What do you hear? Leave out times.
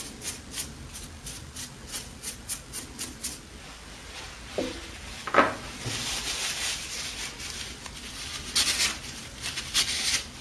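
Metal swarf being swept off a milling vise: scattered clicks and rustling scrapes of chips.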